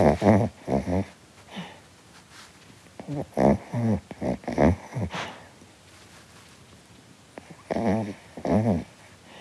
Sound effects > Animals
Senior Chihuahua Dreaming and Snoring
My senior chihuahua dreaming, snoring and twitching on the sofa. Closely recorded.